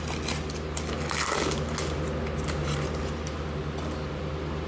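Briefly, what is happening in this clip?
Foil trading-card pack wrapper crinkling as it is torn open by hand: a few short crackling rustles.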